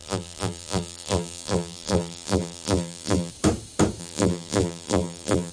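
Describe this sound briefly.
A hammer driving nails through corrugated roofing sheets into the wooden roof frame.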